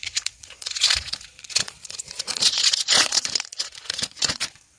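Foil wrapper of a baseball card pack being torn open and crinkled in the hands, a dense run of crackling rustles.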